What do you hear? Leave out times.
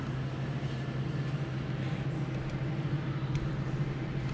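Steady low hum with a constant background din, the room tone of a large shop interior, with a few faint ticks.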